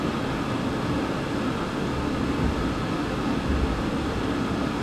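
Steady room noise in a hall: an even hiss with a low rumble underneath and no speech.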